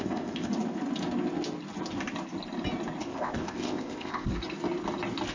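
Hot cooking water pouring off boiled sauerkraut through a metal colander into a stainless steel sink, draining in a steady splashing stream.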